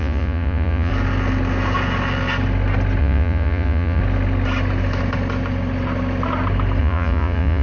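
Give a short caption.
Terex TC25 mini excavator's diesel engine running steadily at idle.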